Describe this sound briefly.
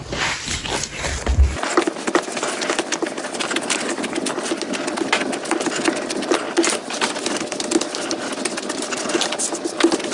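Bread dough being kneaded by hand on a floured granite countertop: faint, irregular soft pats and squishes, with a couple of sharper knocks from the dough or hands against the stone.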